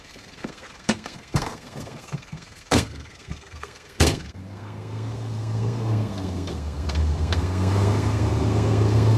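Vehicle doors banging shut: light clicks and knocks, then two loud slams about a second and a half apart. A car engine's low hum then comes in and grows steadily louder as the 4x4 drives off along a track.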